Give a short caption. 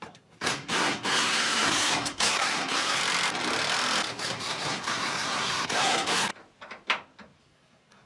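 Knocks, clatter and scraping of panels and tools being worked into a Land Rover seat box as its floor panels are fitted.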